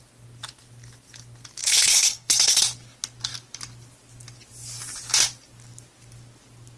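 Small retractable tape measure with a flexible sewing tape being pulled out of its plastic case: two quick runs of rapid clicking about one and a half seconds in, then one more short burst of clicks near six seconds.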